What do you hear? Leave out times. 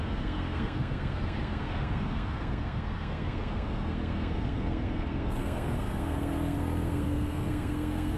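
Motorbike engine running on the move, its pitch rising and falling with speed, under steady wind and road noise.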